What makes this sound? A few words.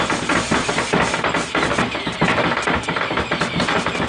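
burping machine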